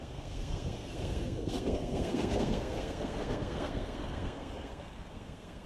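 A sled sliding down a packed-snow track, its rushing hiss over the snow swelling as it passes close about two seconds in, then fading as it slides away. Wind rumbles on the microphone.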